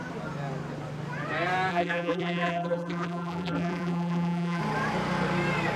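A man speaking close to the microphone, with a steady low engine hum underneath that grows louder about four seconds in.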